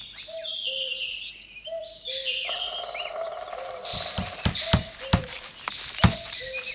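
Forest ambience: birds chirping and calling, with a low two-note call repeating every half second or so. Short clicks and knocks come in over the second half.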